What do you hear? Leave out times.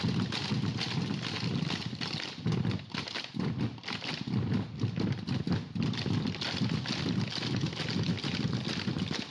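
Many bombo legüero drums beaten together in a fast, driving rhythm: deep drumhead booms mixed with sharp clicking strokes.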